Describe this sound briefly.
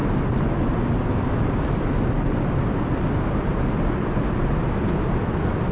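Steady low rumbling noise throughout, with faint footsteps on a dirt trail.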